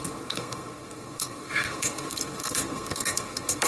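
Computer keyboard keys clicking in an uneven run of separate keystrokes as text is typed and then deleted with repeated backspace presses.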